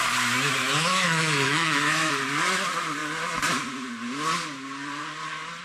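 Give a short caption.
Rally car passing at stage speed, its engine revs swinging up and down through gear changes and the bend, over loud tyre noise on the damp lane.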